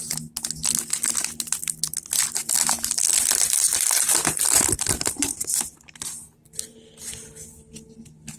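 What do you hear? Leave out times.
Foil wrapper of a Panini Mosaic football card pack being torn open and crinkled by hand.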